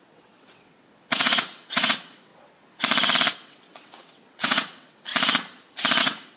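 Battery-powered airsoft M4 CQB rifle firing short full-auto bursts, each a rapid run of shots. There are about seven bursts in quick succession, the last starting right at the end.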